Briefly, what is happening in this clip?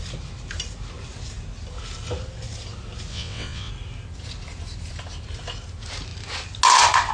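Sharp metallic clinks and clanks from a four-way lug wrench and steel lug nuts.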